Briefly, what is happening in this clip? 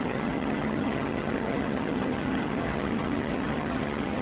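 Norfolk Southern freight train rolling past on the track above a creek culvert.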